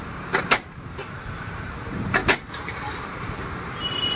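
Hand-press plastic vegetable chopper slammed down through its blade grid to dice onion, three times. Each press gives a pair of sharp plastic clacks.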